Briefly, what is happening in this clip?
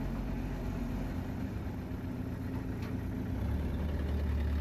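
Engines of a small crawler bulldozer and a loaded dump truck running steadily as the dozer works soil.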